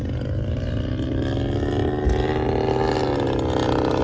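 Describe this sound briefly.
Radio-controlled model airplane's engine and propeller droning in flight, pitch and loudness rising and falling as it manoeuvres.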